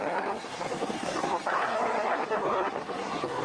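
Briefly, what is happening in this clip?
Scooter riding at speed: the engine runs under a loud, uneven rush of wind buffeting the microphone.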